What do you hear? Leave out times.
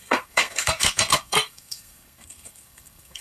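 Irregular clicks, taps and light metallic clatter of a snowblower's recoil starter being handled while a new starter rope is fitted.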